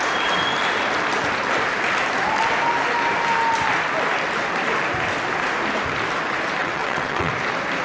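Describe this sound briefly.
A crowd of football supporters in the stand applauding steadily, with a few voices shouting over the clapping.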